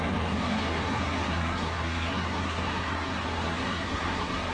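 Small diesel locomotive hauling a tourist trolley train along the track, its engine a steady low hum that slowly fades as the train moves away.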